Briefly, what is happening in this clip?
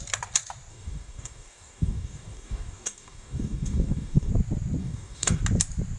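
Light, sharp mechanical clicks.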